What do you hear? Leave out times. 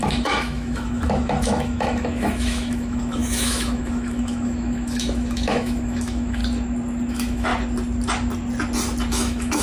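Metal tongs clicking and scraping against ceramic plates and an electric griddle pan, mixed with chewing of saucy food, in scattered sharp clicks over a steady low hum.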